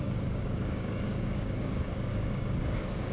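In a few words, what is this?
motorcycle engine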